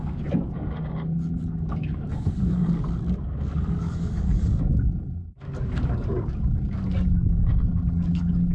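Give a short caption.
Wind and water noise around a small open boat at sea, with scattered knocks and handling sounds.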